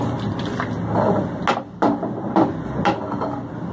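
A steel ladle knocking and clinking against the pan and serving bowl about five times as soup is ladled out, with soft splashes of liquid between the knocks.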